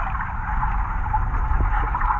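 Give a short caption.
Muffled underwater sound in a swimming pool: a steady low rumble and a hiss of moving water.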